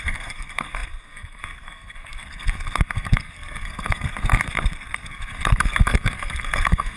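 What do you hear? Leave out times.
Mountain bike riding fast over a rocky trail: irregular knocks and rattles from the bike and tyres hitting stones, thickest in two rough stretches, over a steady hiss of tyre and wind noise.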